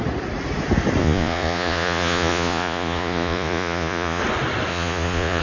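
Surf washing on a sandy beach, with wind buffeting the microphone as a low, uneven rumble; a wave's hiss swells a little over two seconds in.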